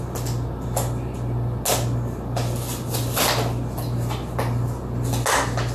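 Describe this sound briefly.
A cockatoo cracking and crunching an almond with its beak: scattered sharp cracks and clicks.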